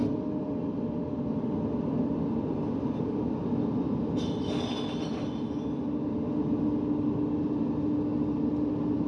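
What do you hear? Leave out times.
International rear-loader garbage truck with a New Way body: the diesel engine revs up and holds at raised speed while the hydraulic packer cycles. A few sharp metal clanks come from the body.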